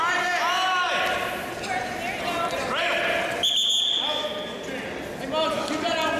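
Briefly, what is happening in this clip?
Shouting voices of coaches and teammates urging on a wrestler.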